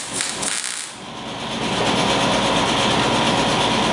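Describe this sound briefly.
Electric arc welder tack-welding a patch into a rusted steel motorcycle fuel tank, a steady hiss from the arc.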